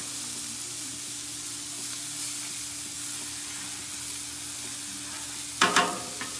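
Smash burger patties and hot dogs sizzling steadily on a Blackstone flat-top griddle. A few sharp clanks come about five and a half seconds in and again near the end.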